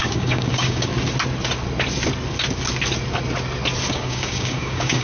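Irregular small clicks and taps, as of objects being handled, over a steady low hum.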